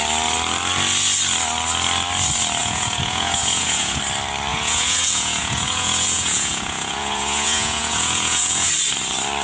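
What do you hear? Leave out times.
Backpack brush cutter's engine running under load, its pitch rising and falling continually as the cutting head is swung through tall grass.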